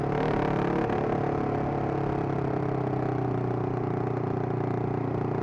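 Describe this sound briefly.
Motorcycle engine running steadily while riding, its pitch drifting slightly up and down with the throttle.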